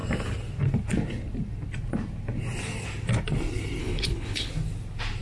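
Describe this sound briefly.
Hand screwdriver driving screws through the pole flange into a floor fan's metal cross base.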